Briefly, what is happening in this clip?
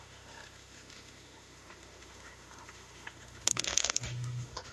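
Motorcycle engine running at low speed on a gravel track.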